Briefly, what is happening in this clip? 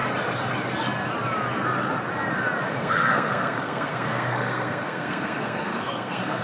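Many birds chirping and calling, short rising and falling notes scattered throughout, over a steady background rumble.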